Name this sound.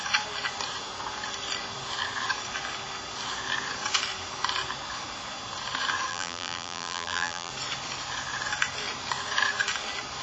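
spoon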